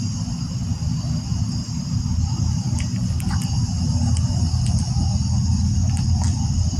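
Crickets chirping in a steady, high-pitched chorus over a low background rumble, with a few faint ticks scattered through.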